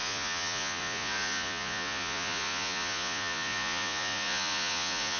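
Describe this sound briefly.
Chamber vacuum packing machine's pump running steadily under the rustle and rub of a plastic bag of cashews being handled in a stainless steel forming box.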